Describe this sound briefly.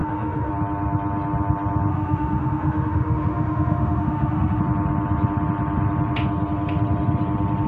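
Pedestal fan's AC motor running on a homemade speed controller.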